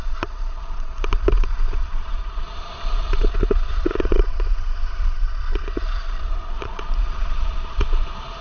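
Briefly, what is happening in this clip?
Wind rumbling on the microphone of a camera moving downhill, over the steady hiss and scrape of skis sliding on packed snow, with scattered short clicks and knocks.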